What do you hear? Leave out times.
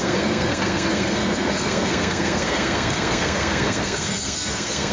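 Freight train's covered hopper cars rolling past close by: a steady loud rumble of steel wheels on rail with a rapid clickety-clack, and now and then a high squeal from the wheels.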